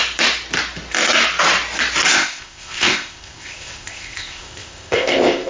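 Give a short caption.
Scissors cutting and scraping at the packing tape on a large cardboard box, with the cardboard rustling and clicking as it is held and worked.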